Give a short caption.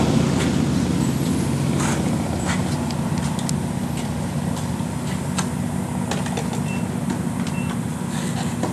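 An engine idling steadily.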